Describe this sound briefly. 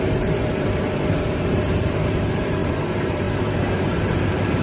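Large tractor's engine running steadily under load, heard from inside the cab while it pulls a field cultivator.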